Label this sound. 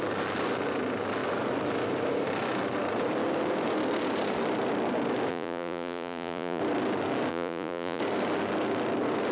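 motorcycle engine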